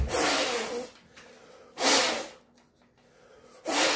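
Hard breath blown across the top of a sheet of paper held at the lips, lifting the paper. It comes as a rush of air about a second long that thumps on the microphone as it starts, then shorter rushes about two seconds in and at the end.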